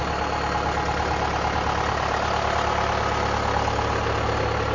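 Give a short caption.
John Deere tractor engine running steadily, with a low, even drone.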